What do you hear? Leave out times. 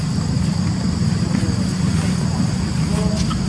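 Steady high-pitched insect drone over a low background rumble.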